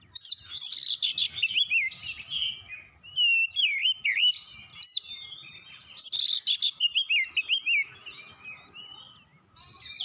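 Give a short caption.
Oriental magpie-robin singing loudly.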